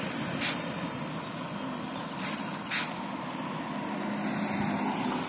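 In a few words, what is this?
ambient noise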